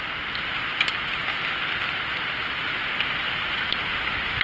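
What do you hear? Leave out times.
Steady hiss of wet winter outdoor ambience, like light rain or melting snow.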